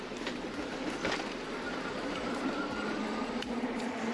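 Electric bike's Bafang rear hub motor humming and whining as the bike pulls away from a standstill on fifth-level assist, the pitch creeping up a little with speed, over wind and road noise. Three short sharp knocks cut through it.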